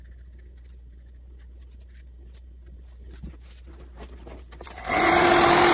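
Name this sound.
hair dryer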